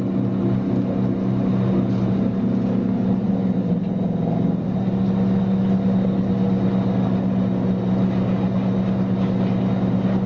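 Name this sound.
boat engine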